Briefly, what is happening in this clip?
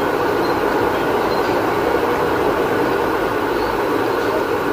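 Steady low room hiss with a faint constant hum, and a few faint small clicks.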